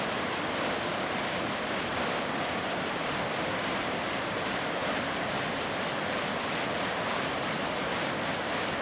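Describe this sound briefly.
Steady rush of water pouring down a waterfall.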